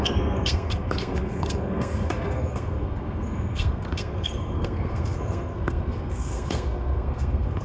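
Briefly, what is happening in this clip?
Tennis ball struck by rackets and bouncing on a hard court during a rally: a string of sharp pocks.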